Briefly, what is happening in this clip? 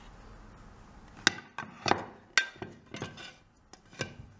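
Ceramic dinner plate and metal baking tin clinking and knocking together as the tin is turned over onto the plate to release the cake: about ten sharp knocks.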